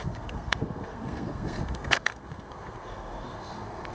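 Low outdoor rumble of distant traffic, with footsteps on pavement and the knocks and clicks of a handheld camera being carried; one sharp click comes just under a second in and a cluster of them about two seconds in.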